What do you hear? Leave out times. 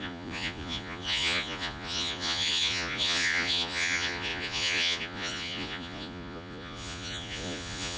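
A flock of black-headed gulls calling.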